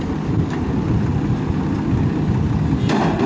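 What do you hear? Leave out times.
Diesel engines of a farm tractor and a JCB 3DX backhoe loader running as the tractor reverses its trailer.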